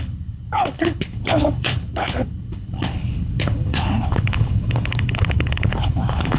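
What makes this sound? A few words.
clicks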